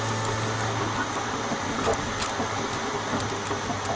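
2016 Audi S4's supercharged 3.0-litre V6, with a stage 1 tune and aftermarket intake, running while the car drives, heard through a microphone under the engine. A steady rushing noise carries a low hum that weakens about a second in, with a few small ticks.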